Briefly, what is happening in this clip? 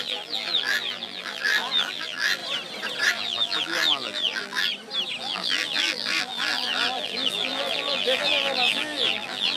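Many caged poultry chicks peeping all at once: a dense, continuous chorus of short high chirps, with voices in the background.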